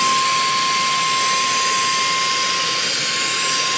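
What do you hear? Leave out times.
One EV handheld cordless car vacuum running on its higher power setting, sucking along floor-mat crevices: a steady high-pitched whine over rushing air.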